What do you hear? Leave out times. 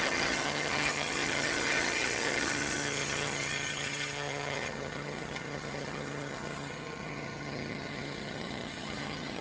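The engine of a Junior Peterson swingblade sawmill running steadily while the mill saws a board.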